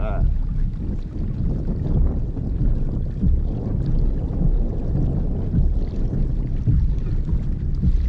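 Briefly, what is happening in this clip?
Wind buffeting the camera microphone, with water washing along a moving kayak's hull.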